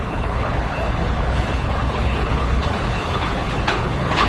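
A vehicle's reversing alarm: short high beeps about every two-thirds of a second, faint over a steady low engine rumble. A sharp click or knock comes near the end.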